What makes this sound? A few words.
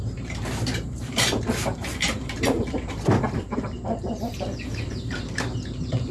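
chicken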